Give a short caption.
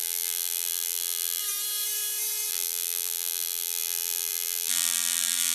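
Electric jigsaw running and cutting pine board, its motor whining at a steady pitch. The pitch and noise change abruptly several times along the way.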